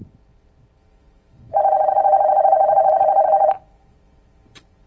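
Red corded desk telephone ringing once for about two seconds with a fast warble, signalling an incoming call. About a second after the ring there is a short click as the handset is picked up.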